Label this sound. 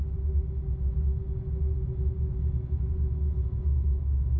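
electric locomotive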